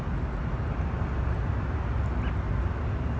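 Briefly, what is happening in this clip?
Steady low outdoor rumble.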